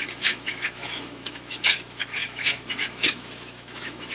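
A paper towel being scrubbed inside the metal body of a hand plane in quick, irregular rubbing strokes, wiping out leftover abrasive grit after lapping.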